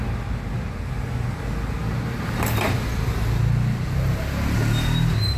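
Microwave oven door latch releasing with a single sharp click about halfway through as the door is opened, over a steady low hum. A faint thin high tone sounds near the end.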